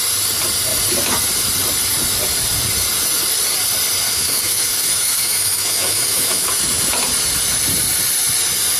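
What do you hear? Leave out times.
Steady hiss of refrigerant gas venting from the opened line of a ductable split AC, as the system's pressure is released before the faulty compressor comes out. A couple of faint clicks sound through it.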